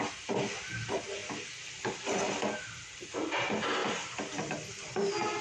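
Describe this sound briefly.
Spatula stirring soya chunks through coconut milk in a nonstick frying pan, in a string of short, irregular scraping strokes.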